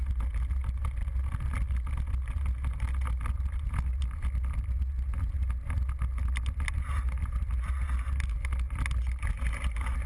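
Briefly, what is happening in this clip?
Mountain bike ride heard from a handlebar-mounted action camera: a steady, loud low rumble of wind buffeting the microphone, with frequent small rattles and knocks from the bike jolting over rough grass and ruts.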